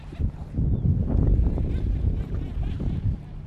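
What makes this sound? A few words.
wind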